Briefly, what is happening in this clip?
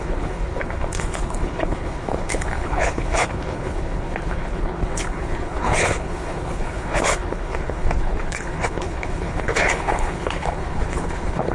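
Close-miked eating of a soft cream dessert: biting and chewing mouth sounds, with a metal spoon scraping and clicking against a moulded pulp tray. Many small clicks run throughout, with a few louder, longer mouth or scraping sounds spread through.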